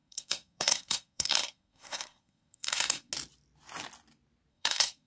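Small metal charms clinking and jingling in short, irregular bursts as a hand rummages through them in a fabric pouch.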